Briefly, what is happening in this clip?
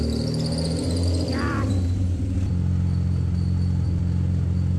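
Freshly swapped-in BMW M52B28 2.8-litre straight-six running at a steady idle through a temporary exhaust centre section.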